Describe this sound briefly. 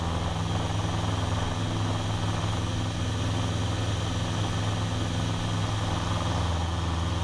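Cessna 152's four-cylinder Lycoming engine and propeller droning steadily in flight, heard from inside the cockpit with airflow rushing over the cabin.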